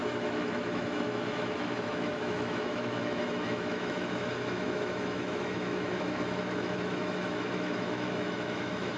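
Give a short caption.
A 200-litre vacuum homogenizer emulsifier mixer running with water in the vessel, with its homogenizer switched on: a steady machine drone with several held tones that does not change.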